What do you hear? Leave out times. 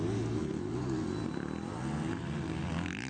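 Motocross bike engine revving up and down again and again, its pitch rising and falling with the throttle.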